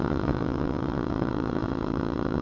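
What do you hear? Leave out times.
TaoTao TBR7 dirt bike's small single-cylinder four-stroke engine running steadily while riding.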